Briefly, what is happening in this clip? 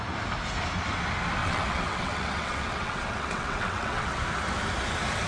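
Steady rumble of distant rail and road traffic, growing slowly louder.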